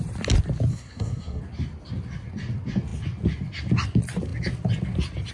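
Boston terrier puppies playing with toys: a busy run of small knocks, scuffles and rustles from paws and toys on the floor, with one loud thump about half a second in.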